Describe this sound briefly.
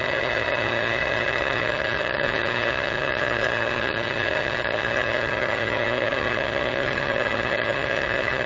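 Longarm quilting machine stitching steadily: a continuous motor hum with the needle's rapid, uneven stitching pulse underneath.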